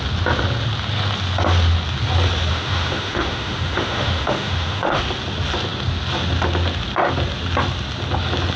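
Diced potatoes with onion, tomato and green pepper sizzling in a metal pan while a metal spatula stirs them, clacking and scraping against the pan about once a second. The loudest knocks come about one and a half, four and a half and six and a half seconds in.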